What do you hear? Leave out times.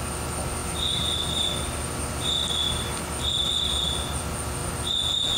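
Several birds singing and chirping.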